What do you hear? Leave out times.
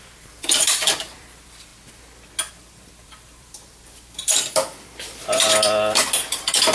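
Metal sockets clicking and rattling as they are taken off a socket rail in a tool chest drawer, in scattered sharp clicks.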